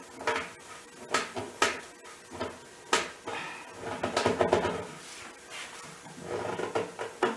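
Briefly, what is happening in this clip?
Irregular wooden knocks, taps and scraping as a dowel is pushed and twisted in and out of a drilled hole in a cedar tabletop to test the fit. The hole binds near the bottom.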